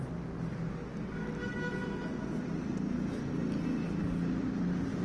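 Outdoor street ambience: a steady low rumble of distant road traffic, with a faint brief tone about one and a half seconds in.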